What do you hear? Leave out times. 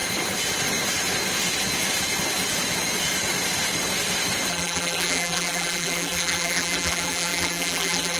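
JAGER GD6 wire-mesh welding line running: a loud, steady industrial drone with a few constant high-pitched whining tones over it.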